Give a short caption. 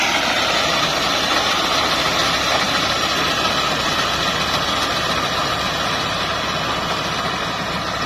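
Diesel tractor engine running steadily while it drives a mounted reaper-windrower through standing wheat.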